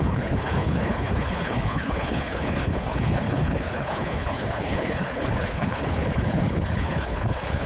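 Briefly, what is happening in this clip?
Freight train's covered hoppers and autorack cars rolling past, a steady low rumble of steel wheels on rail with irregular clatter and knocks throughout.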